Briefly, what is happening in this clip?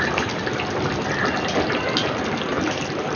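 Rui fish korma gravy simmering in a pan: a quiet, steady bubbling hiss with scattered small pops.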